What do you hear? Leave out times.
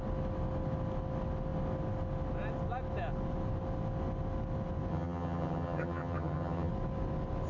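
Cabin noise of an Aston Martin Vantage F1 Edition at about 295 km/h: its twin-turbo V8 with heavy wind and road noise.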